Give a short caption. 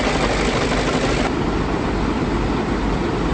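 Scania P truck's 340 hp Euro 4 diesel engine idling steadily, with a deep, even running sound.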